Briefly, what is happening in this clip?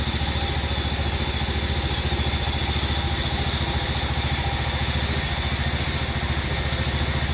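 Large band sawmill running steadily, its blade cutting lengthwise through a teak log as the log is fed along.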